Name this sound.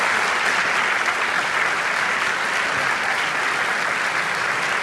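audience applause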